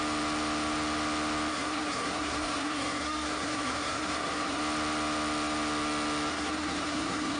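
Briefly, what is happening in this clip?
Honda Cub 90's small single-cylinder four-stroke engine running hard at steady high revs, heard loud from on board the bike with wind rush.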